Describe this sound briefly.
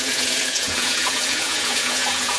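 Scissors snipping through raw crab shell and legs in scattered sharp clicks.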